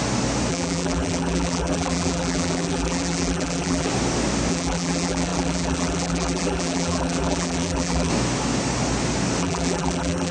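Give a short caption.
Steady rush of circulating water with a low hum, typical of a reef aquarium's pumps and filtration, unchanging throughout.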